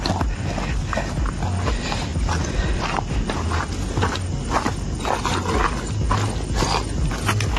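Footsteps of several people walking on a loose, stony dirt trail: irregular steps, a few a second, with stones scuffing underfoot.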